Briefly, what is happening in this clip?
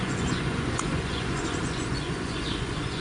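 Countryside ambience with many small birds chirping.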